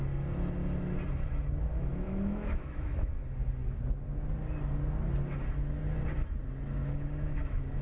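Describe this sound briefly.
Audi car engine driven hard on a snowy road, its pitch rising and falling over and over as it revs up and backs off, over a steady low rumble.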